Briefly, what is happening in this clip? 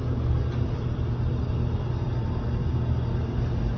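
Steady low hum and rumble inside an elevator car, with one constant low tone running under it.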